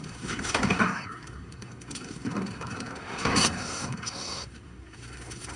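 Degu calls: a few short squeaky chirps with gliding pitch, the loudest a sharp high squeak about three and a half seconds in.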